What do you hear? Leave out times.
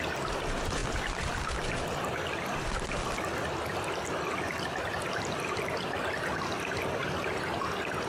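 Water flowing and trickling steadily, a river ambience.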